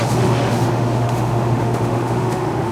In a articulated bus from Valkenswaard to Eindhoven
Valkenswaard, The Netherlands, February 2012